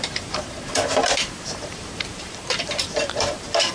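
Scattered light clicks and taps, some in small clusters, from hands handling the open chassis and speaker wiring of a small portable TV.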